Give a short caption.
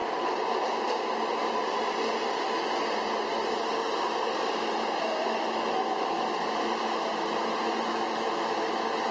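An R143 New York City subway train running into the station alongside the platform and slowing to a stop, a steady loud rumble of wheels and motors with several steady tones held through it.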